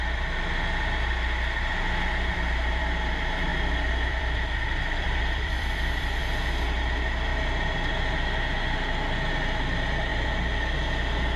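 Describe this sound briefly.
Steady mechanical drone heard underwater during propeller polishing work, with a strong low hum and a steady high whine.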